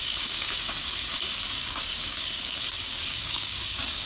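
Chicken thighs sizzling steadily on a hot gas grill grate, a constant hiss with scattered small pops and crackles of fat.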